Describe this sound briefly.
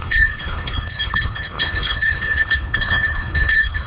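A small dog bell jingling continuously as the dog hunts through the grass: a steady ringing tone with a quick, uneven patter of little strikes. A low rustle of grass and wind runs underneath.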